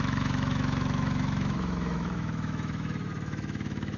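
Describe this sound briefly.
Single-cylinder diesel engines of two-wheel walking tractors running steadily under load as they haul trailers of rice sacks.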